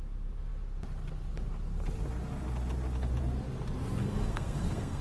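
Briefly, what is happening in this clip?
Car cabin noise while driving at speed.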